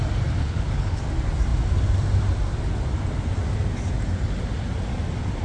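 Steady low rumble with an even, fainter hiss above it, unchanging throughout.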